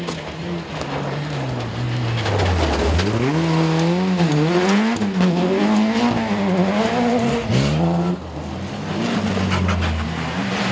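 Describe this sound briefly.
Race car engines revving hard, the pitch repeatedly climbing and falling through gear changes and throttle lifts. In the later part, a steadier low engine drone takes over.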